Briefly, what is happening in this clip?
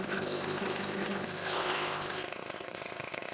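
A small motorboat's engine running at a steady pitch as it passes.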